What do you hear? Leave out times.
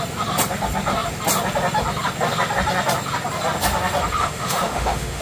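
Poultry clucking and chattering in a dense, continuous patter.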